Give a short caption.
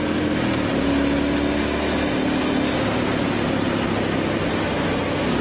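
2018 Triumph Street Scrambler 900's parallel-twin engine through a Vance & Hines exhaust, under way and pulling hard. Its pitch climbs with the revs and drops back several times as the rider works the throttle and gears.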